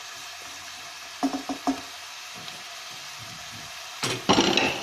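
Diced onions and carrots sizzling in oil in a stainless steel pan, stirred with a wooden spoon. Three quick knocks of the spoon on the pan about one and a half seconds in, and a louder burst of clatter near the end.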